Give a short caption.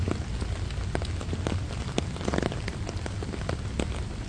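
Steady rain falling on garden plants, a clump of lilyturf (liriope) and the beds around it: a continuous hiss with many separate drops heard striking the leaves.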